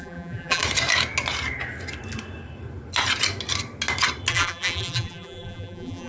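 A metal spoon scraping and clinking against a steel mixer-grinder jar and a glass bowl as a thick, coarse onion-garlic-ginger paste is scooped out, in several short bursts of clicks and scrapes.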